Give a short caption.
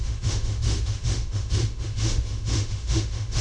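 Peeled potatoes being grated on a flat handheld metal grater propped in a steel bowl.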